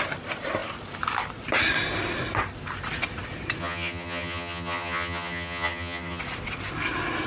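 Damp bath bomb mixture of bicarbonate of soda and citric acid being scooped and pressed by hand into a plastic mould: soft crunching and scraping of powder against plastic, with a sharp click about two seconds in.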